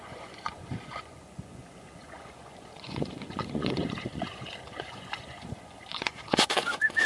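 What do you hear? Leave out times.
Shallow water lapping gently at the sand's edge, with two short whistles.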